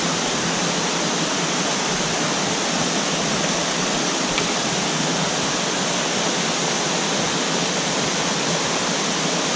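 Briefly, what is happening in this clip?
Small mountain stream rushing steadily over rocks and a low cascade, an even hiss of running water.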